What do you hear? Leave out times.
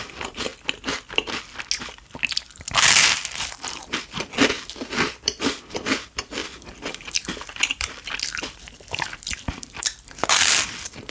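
Close-miked eating sounds: crunchy bites and chewing.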